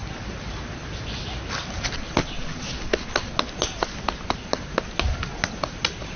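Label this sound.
mud patting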